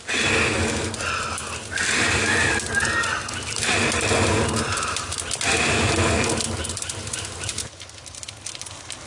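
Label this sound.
fire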